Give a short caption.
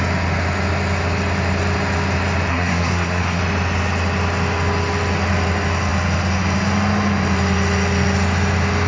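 Amphibious pontoon excavator's diesel engine running steadily under hydraulic load, its tone stepping up and down as the long-reach boom and bucket are worked.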